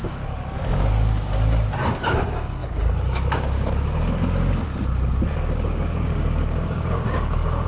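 Four-wheel-drive vehicle's engine running steadily under light load, with a few sharp knocks and clunks over rough ground.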